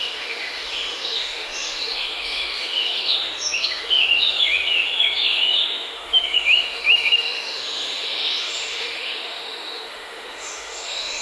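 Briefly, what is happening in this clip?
Many small birds chirping and twittering continuously in overlapping short calls, over a faint steady hum.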